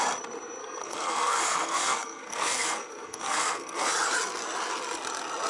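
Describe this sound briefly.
Electric drive motor and gearbox of an RC scale crawler truck whining as it grinds through deep mud.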